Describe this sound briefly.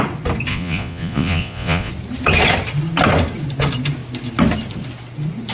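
Dry broom corn straw crackling and rustling as it is wound and pressed onto a broom handle on a wire-tensioning broom-winding machine, with clicks from the machine.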